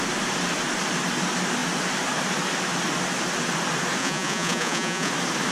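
Steady, even hiss of a large aquarium's water circulation and aeration.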